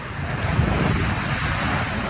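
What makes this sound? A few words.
ocean waves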